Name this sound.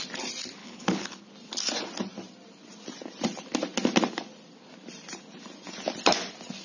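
plastic packaging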